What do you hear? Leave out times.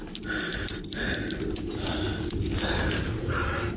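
A climber breathing hard while working up a chimney, over steady scraping and rustling of clothing and pack.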